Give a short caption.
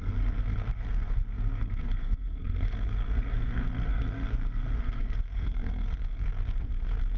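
ATV engine running hard and revving up and down as it drives through muddy water, with water splashing and spraying against the machine.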